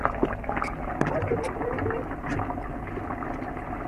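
Metal ladle clinking and scraping against aluminium cooking pots as thick curry gravy is scooped from one pot and poured into a pan, with frequent short clicks.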